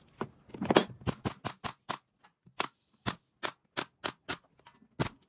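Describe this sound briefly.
Pneumatic brad nailer firing again and again, sharp shots in quick runs, driving nails into plywood joints.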